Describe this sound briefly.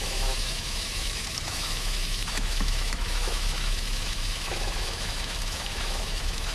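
Food frying in a pan: a steady sizzle with scattered small ticks and pops.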